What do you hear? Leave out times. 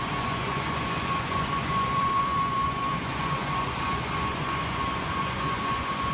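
Kärcher CBC rollover car wash drying blowers running steadily: a loud rush of air with a constant high whine.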